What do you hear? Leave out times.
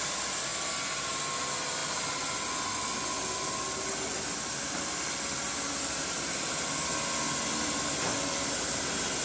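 Baker Model 3650E band sawmill running, its band blade cutting steadily along a squared log as the saw head travels down the carriage. It makes a loud, even machine noise with a few faint steady tones throughout.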